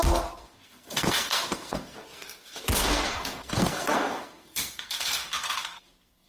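A series of sharp thuds and crashes from a violent scuffle, the loudest about three seconds in, cutting to a brief silence near the end.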